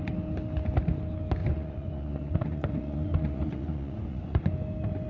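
Aerial fireworks display: an irregular rapid series of bangs and pops, several a second, over a continuous low rumble of bursting shells.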